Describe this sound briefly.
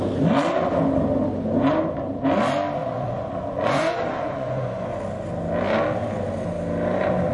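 Aston Martin Vantage sports-car engine idling.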